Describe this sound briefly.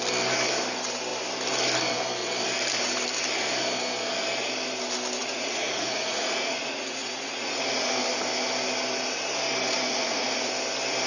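A Shark upright vacuum cleaner running steadily while pushed back and forth over carpet, its motor hum overlaid by irregular crackling as the gritty "crunchy" carpet mix is sucked up.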